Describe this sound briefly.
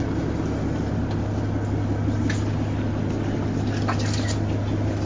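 Steady low drone of a stationary diesel railcar idling, heard from inside the passenger cabin, with a few brief faint higher-pitched flecks over it.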